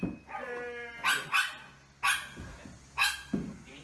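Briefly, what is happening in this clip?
A sheet of chipboard subfloor being pried up off the joists by hand.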